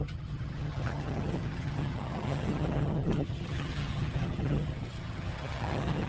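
Strong wind buffeting the microphone over a choppy open sea, with waves breaking and water rushing along a boat's hull.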